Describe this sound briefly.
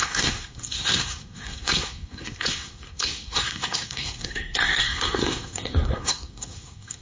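Hands handling small plastic tubs of soft clay and slime: plastic lids and cups clicking and crinkling, and the clay pulled and squeezed with a crackling, tearing sound.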